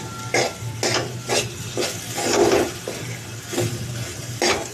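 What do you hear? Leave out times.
A metal spoon scraping and clinking against a metal pan as thick, crumbly semolina is stirred on a low flame, in irregular strokes over a faint steady hum.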